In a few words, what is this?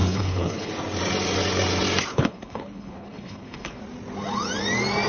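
pressure washer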